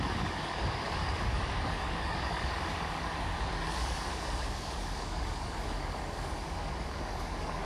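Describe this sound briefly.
Diesel passenger train's engine running with a steady low drone as the train moves slowly along the platform.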